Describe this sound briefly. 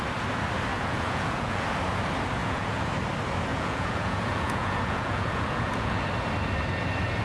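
Airbus A350's Rolls-Royce Trent XWB turbofans at takeoff thrust during the takeoff roll.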